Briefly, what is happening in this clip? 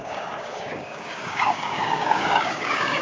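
F-35 fighter jet's engine noise growing louder as the jet comes in low over the deck to land.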